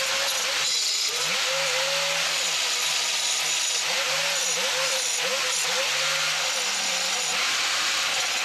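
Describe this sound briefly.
Electric angle grinder running against steel for the whole stretch, a dense hiss under a motor whine that wavers in pitch as the load on the disc changes.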